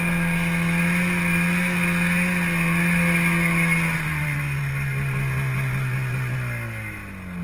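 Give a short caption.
Snowmobile engine running at low speed with small throttle changes.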